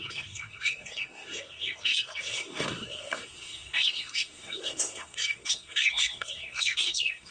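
A flock of common mynas calling over one another: a busy, overlapping jumble of short chirps and calls, several at a time, with a few louder calls standing out.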